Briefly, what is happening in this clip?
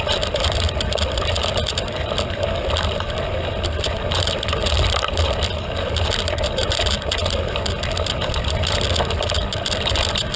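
Felt carbon 29er mountain bike rolling along a trail, its frame and parts rattling and clicking constantly, over a steady low rumble of wind on the microphone.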